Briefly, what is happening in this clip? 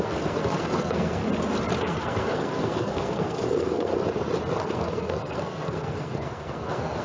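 7mm-scale model train's coaches rolling along the track.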